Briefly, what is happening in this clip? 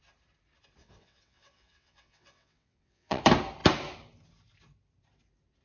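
A glass baking dish of seasoned flour shaken and knocked on a cooktop, the flour coating rubbing and sliding over a halloumi fry.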